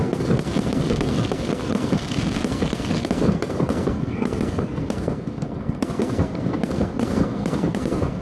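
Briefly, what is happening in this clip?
Fireworks barrage.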